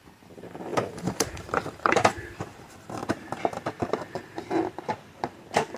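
Plastic pieces of a Barbie food truck playset being handled and fitted together: an irregular run of clicks and taps, the sharpest about two seconds in and near the end.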